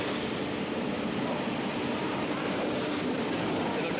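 Passenger train running beside a railway platform: a steady loud rumble and hiss of the coaches, with two brief higher hisses, one just after the start and one near three seconds in.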